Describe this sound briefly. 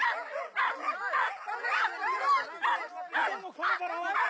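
Several men shouting over one another while a dog barks and yelps at a captured porcupine.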